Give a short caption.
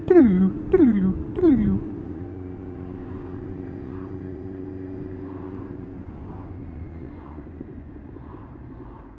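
Kawasaki Z1000 inline-four engine as the bike slows down.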